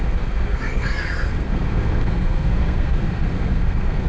Sioulin Township, Hualien County - Puyuma Express
Puyuma Express, Tze-Chiang Train, Interior of the train, North-Link Line, Binaural recordings, Zoom H4n+ Soundman OKM II